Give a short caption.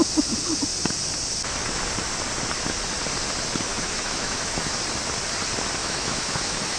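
Rain.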